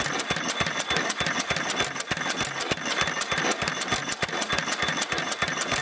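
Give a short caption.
Fairbanks Morse 3 hp Z single-cylinder stationary engine running steadily with a rapid, even firing beat. It is fed through its newly fitted check valve and copper fuel line, and it keeps running, a sign the check valve is working. The sound starts abruptly and holds steady.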